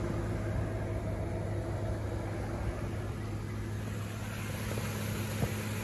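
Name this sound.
car engine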